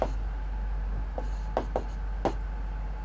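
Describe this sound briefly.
Writing while drawing a diagram.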